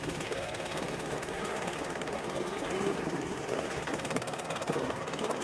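Rotorway kit helicopter lifting off into a hover and turning away. Its two-blade rotor and piston engine run with a steady, rapid beat.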